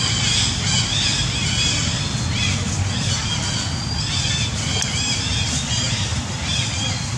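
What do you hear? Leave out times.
Many short, high-pitched animal calls chirping over one another, over a steady low rumble.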